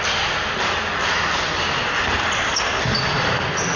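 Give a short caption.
Table tennis ball clicking against the table and bats.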